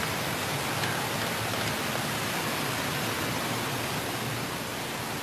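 Steady rushing background noise, like hiss, with no distinct events in it.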